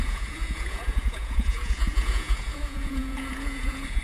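Dragon boat under way, paddles splashing and water rushing along the hull, with irregular low rumbling buffeting on the microphone.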